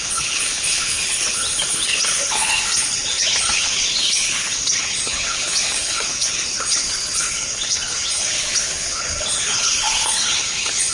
Reserva Nacional Tambopata, Peru - Rainforest atmospere
Rainforest atmosphere recorded in Tambopata National Reserve, Perú.